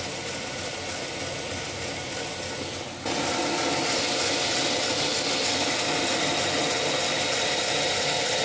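2006 Dodge Charger engine idling, its accessory drive belt and pulleys turning. About three seconds in, a louder steady hiss with a high whine comes in suddenly and holds.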